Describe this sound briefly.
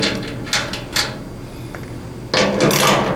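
Ratchet wrench with a half-inch socket clicking faintly as it unthreads steel mounting nuts. The clicks come in three long runs of rapid strokes with short pauses between.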